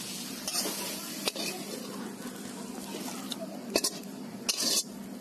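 Metal spatula scraping and clinking against a steel wok as cooked greens with shrimp are scooped out into a steel bowl, in several short strokes, the loudest about four to five seconds in, over a light sizzle from the hot wok.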